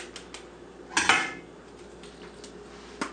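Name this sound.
eggshell tapping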